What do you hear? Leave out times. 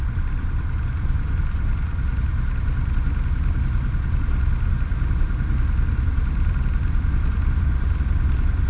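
The piston engine and propeller of a single-engine high-wing light aircraft running steadily, heard inside the cabin as a deep drone.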